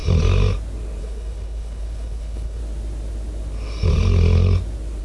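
An American Staffordshire Terrier/pit bull snoring in its sleep close to the microphone. There are two snores, a short one just after the start and a longer one about four seconds in.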